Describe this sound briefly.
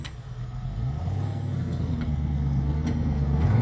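Highly modified Toyota LandCruiser winch-challenge truck's engine revving hard under load on a steep dirt climb.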